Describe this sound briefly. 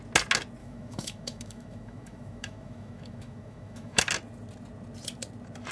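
Spring-loaded desoldering pump (solder sucker) snapping as its plunger is released to suck molten solder out of a through-hole joint.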